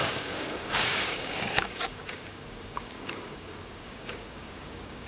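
Junghans wall clock ticking about once a second, with brief rustling handling noise in the first second and a half.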